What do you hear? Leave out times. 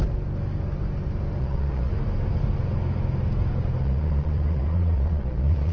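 1972 Volkswagen Beetle's air-cooled flat-four engine running steadily while driving, heard from inside the cabin.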